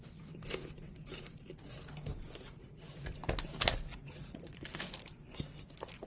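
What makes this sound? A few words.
apple chewing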